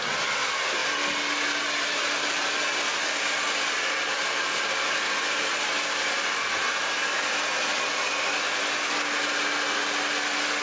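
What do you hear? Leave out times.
Handheld hair dryer blowing hair.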